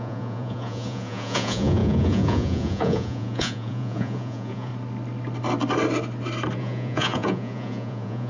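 Handling noise as a small circuit board is picked up and moved about by hand: rubbing and scraping with a few sharp clicks, over a steady low hum.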